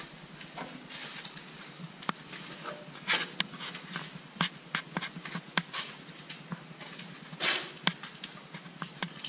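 Footsteps crunching and scuffing on rubble and grit in a brick tunnel, irregular steps with a few short breathy rushes.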